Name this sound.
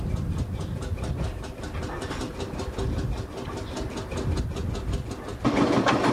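engine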